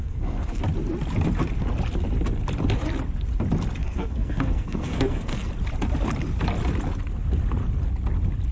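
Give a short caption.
Wind buffeting the microphone with a steady low rumble, over water slapping against the hulls of two kayaks lying side by side on choppy sea, with scattered small knocks and splashes.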